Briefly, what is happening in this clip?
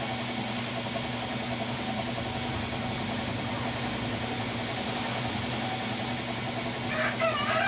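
Air compressor running with a steady hum, under the hiss of a gravity-feed spray gun spraying paint.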